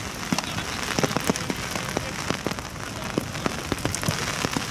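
Steady rain, with many irregular drops tapping close to the microphone.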